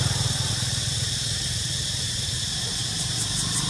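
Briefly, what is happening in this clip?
Steady, high-pitched droning of insects.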